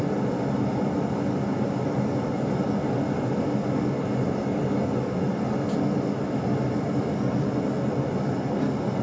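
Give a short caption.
A blacksmith's forge running with a steady, unbroken roar.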